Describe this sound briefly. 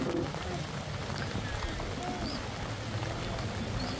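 Light rain pattering steadily, with a few faint short calls and small knocks over it.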